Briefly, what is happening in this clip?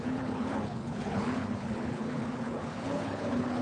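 Several dirt-track race pickup trucks running hard around the oval, engines revving up and down as they pass and take the turns. Many engines overlap, their pitches rising and falling throughout.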